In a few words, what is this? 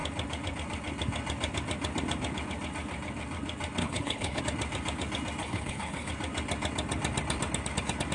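boat engine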